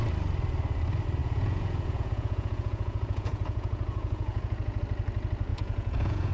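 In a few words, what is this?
motorcycle engine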